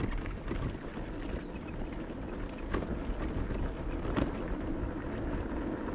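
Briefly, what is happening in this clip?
Bicycle on the move.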